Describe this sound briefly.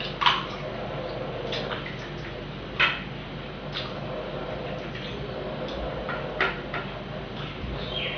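Sounds of eating with the hands: fingers squishing curd-soaked water rice (dahi pakhala) on the plates, with wet mouth smacks and about a dozen scattered sharp clicks, over a steady low hum.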